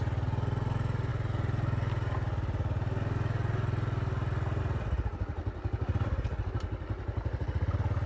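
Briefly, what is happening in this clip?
Motorcycle engine running steadily while riding along a dirt road, with wind buffeting the microphone.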